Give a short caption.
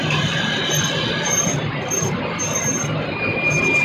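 Hand-cranked winch of a 3 m telescopic light mast being turned.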